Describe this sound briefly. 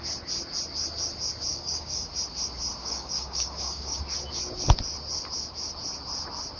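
Chorus of insects in the trees, a steady high-pitched shrill chirring with a fast pulsing rhythm that carries on throughout.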